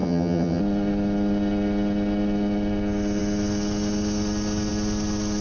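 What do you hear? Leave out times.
Engine of a small single-seat ultralight helicopter running at a steady, unchanging pitch with the rotor turning.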